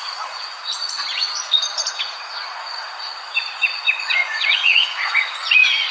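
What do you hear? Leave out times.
Birds chirping over a steady, high-pitched insect trill.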